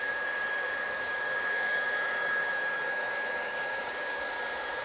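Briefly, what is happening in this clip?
Handheld plastic welding gun running steadily, its blower pushing hot air onto the plastic hull to preheat it before welding, with a steady high whine over a rushing hiss.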